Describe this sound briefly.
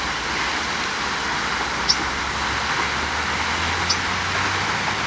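Steady road-traffic noise.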